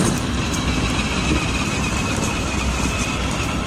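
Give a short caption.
Child's electric ride-on toy car driving over paving stones, its plastic wheels rattling steadily.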